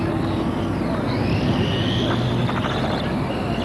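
Radio-controlled race cars' small motors whining, rising and falling in pitch as the cars speed up and slow down around the track.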